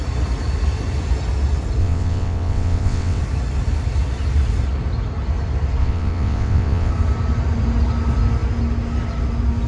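Slow-moving freight train making a low steady rumble as its boxcars roll along the track toward the listener. A faint steady tone comes and goes from about two-thirds of the way through.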